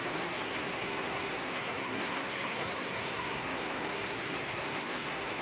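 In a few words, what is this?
rain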